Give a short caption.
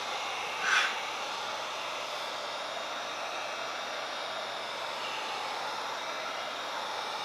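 Handheld electric heat gun blowing a steady rush of hot air onto a vinyl chassis wrap.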